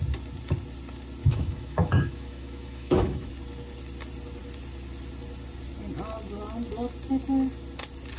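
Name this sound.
frying pan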